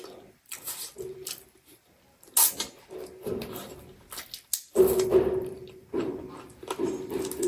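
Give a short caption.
Close-miked mukbang eating sounds: chewing and wet lip-smacking of chicken on the bone and rice eaten by hand, in irregular bursts.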